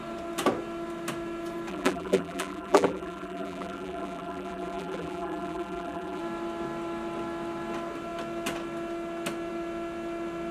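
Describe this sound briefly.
HP Color LaserJet M183fw colour laser printer running its first start-up cycle after power-on.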